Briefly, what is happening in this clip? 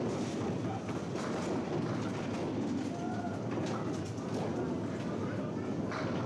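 A Bowl-Mor candlepin pinsetter running a reset cycle: the sweep board clears the fallen pins and the machine clatters and rumbles steadily, with scattered knocks, as it sets a new rack of ten pins.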